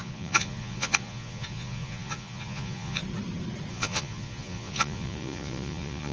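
Light, sharp clicks and taps of metal tweezers and a soldering iron tip against a router circuit board and its components during desoldering, about six scattered ticks, some in quick pairs. A steady low hum runs underneath.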